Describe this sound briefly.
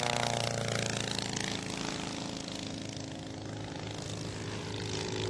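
Hummel UltraCruiser ultralight airplane flying a low pass, its engine and propeller droning loudly.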